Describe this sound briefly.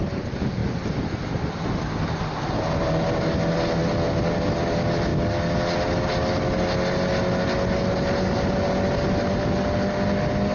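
Mazda MX-5 Miata's four-cylinder engine running hard under race load, heard from inside the cabin over steady wind and road noise. The engine note climbs slowly and falls back briefly a couple of times.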